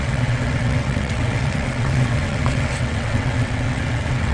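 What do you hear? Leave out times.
Steady low hum.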